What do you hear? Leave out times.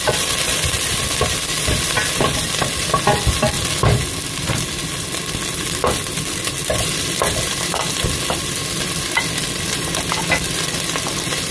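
Garlic and onion frying in a stainless steel pot: a steady sizzling hiss, with a wooden spoon scraping and knocking against the pot as it stirs, in irregular sharp taps.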